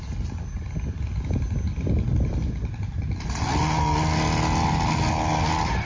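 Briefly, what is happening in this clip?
Small-engine pole saw running while cutting branches out of a tall bush.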